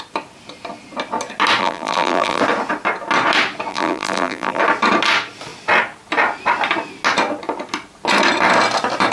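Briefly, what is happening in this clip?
Cast metal pieces of a Hanayama Cast Marble puzzle clicking, clinking and scraping against each other as they are fitted together and turned by hand. Sharp single clicks alternate with denser stretches of rattling.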